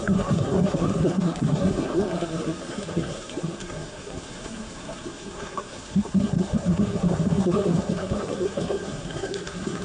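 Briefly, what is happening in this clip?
Scuba regulator breathing underwater.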